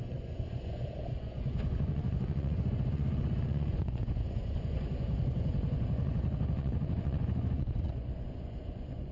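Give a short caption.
Kawasaki Vulcan Voyager VN1700's V-twin engine, just started, running as the motorcycle pulls away and rides at low speed.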